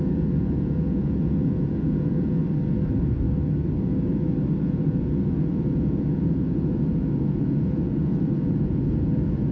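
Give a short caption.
Boeing 737-700 cabin noise heard from a window seat beside the CFM56-7B turbofan engine while the airliner climbs after takeoff: a loud, steady deep rush of engine and air noise with a few faint steady hum tones above it.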